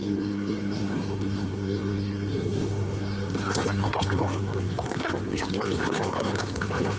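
Water sloshing and splashing in a plastic tub as a hand scrubs muddy toys in it, the splashes coming irregularly and more often in the second half, over a low steady hum.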